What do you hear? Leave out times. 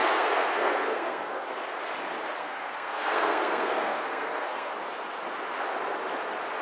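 Small lake waves washing onto the shore in a continuous wash.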